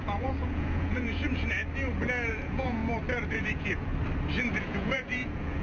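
Men's voices talking inside a bus over the steady low drone of the bus engine. The sound drops out for a split second at the very start.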